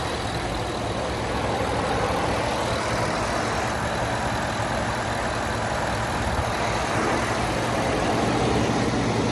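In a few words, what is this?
truck engine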